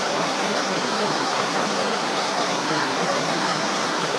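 Steady rushing hiss of flowing creek water, heard with the camera held at or just under the water's surface.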